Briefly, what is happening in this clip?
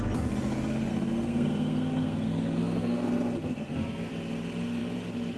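Diesel truck engine running at a steady pitch.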